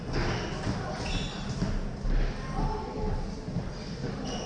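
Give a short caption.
Table tennis balls being struck by bats and bouncing on tables, several rallies at once, heard as sharp clicks. Brief high squeaks and murmured voices come through in the background.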